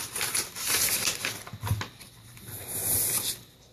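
Soft paper rustling and small clicks as cards and the pages of a spiral-bound paper journal are handled and turned.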